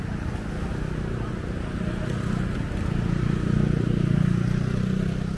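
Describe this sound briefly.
Road traffic with a motor vehicle passing close by.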